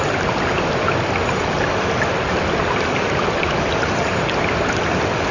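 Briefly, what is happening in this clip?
Steady rush of running water from a babbling stream, with small drips and splashes scattered through it.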